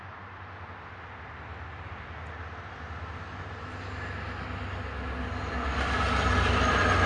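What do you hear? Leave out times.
A VIA Rail passenger train hauled by an F40PH-2 diesel-electric locomotive passing at speed.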